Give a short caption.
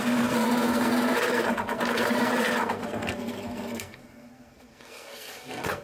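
Bench drill press: the motor hums steadily and the bit drills into wood in two louder spells with a short pause between them.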